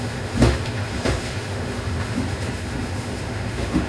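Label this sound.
pot stirring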